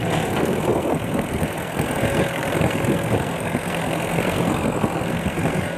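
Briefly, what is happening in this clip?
Car engine running steadily while driving, with rushing wind noise over it.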